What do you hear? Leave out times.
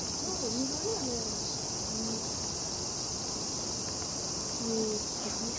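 Steady high-pitched drone of a summer insect chorus.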